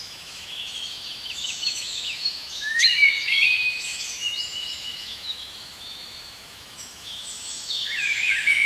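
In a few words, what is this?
songbird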